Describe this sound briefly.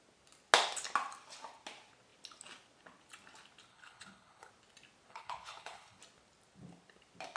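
A person eating, with chewing and mouth noises in irregular bursts.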